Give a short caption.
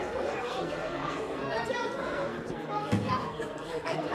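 Many voices chattering at once, echoing in a large gymnasium, with no single speaker standing out.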